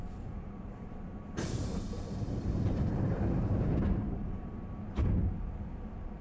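Keihan 2200 series train's pneumatic doors closing at a station stop before departure: a sudden hiss of compressed air that fades over a couple of seconds, a knock, then a loud thump as the doors shut, over a low rumble.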